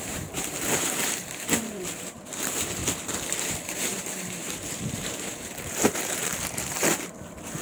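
Clear plastic garment bags crinkling and rustling as a packaged suit is handled and opened, with irregular crackles.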